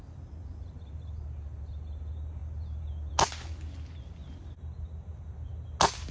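Two sharp shots from a .25-calibre Kervan Arms Air Boss air rifle, about two and a half seconds apart, over a steady low rumble.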